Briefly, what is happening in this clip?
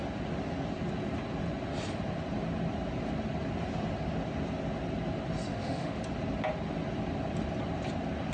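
Steady hum of running furnace-room equipment, with a faint held whine over a low rumble. Now and then a sharp click or knock as furnace parts and a cardboard parts box are handled.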